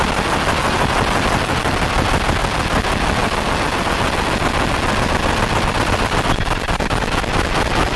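JPT 50 W fiber laser engraving a metal dog tag: a steady, dense, rapid crackling buzz as the pulsed beam burns across the metal surface.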